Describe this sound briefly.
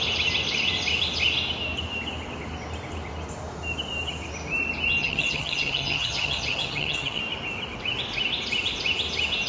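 Outdoor animal calls.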